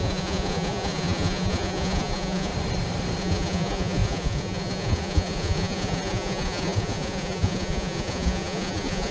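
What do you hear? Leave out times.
Aero L-29 Delfín's Motorlet M-701 turbojet heard from inside the closed cockpit in flight: a steady high whine over a continuous rush of engine and air noise.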